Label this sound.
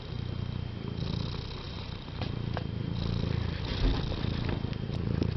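cat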